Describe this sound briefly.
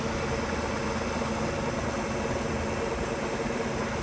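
1963 Chris-Craft Sea Skiff's V8 inboard engine idling steadily.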